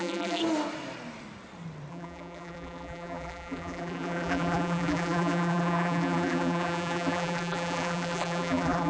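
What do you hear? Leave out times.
Porsche 997 GT3's flat-six accelerating hard.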